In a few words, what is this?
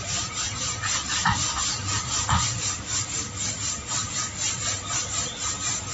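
hands rubbing fabric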